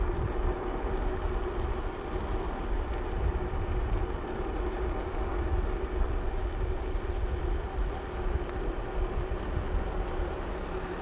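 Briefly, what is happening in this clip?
Wind rushing over the microphone and riding noise from a moving bicycle, with a heavy low rumble and a steady hum.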